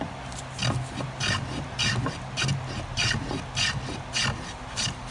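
A small hand plane, a reproduction Stanley No. 1, taking shavings off a wooden half-hull model in about ten short strokes.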